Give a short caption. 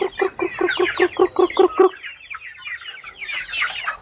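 A flock of young ayam kampung super chickens, about 65 days old, peeping and clucking as they crowd the trough and feed: many short falling chirps overlapping throughout.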